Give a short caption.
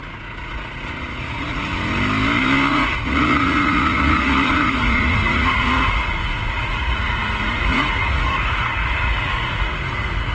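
Dirt bike engine running under the rider.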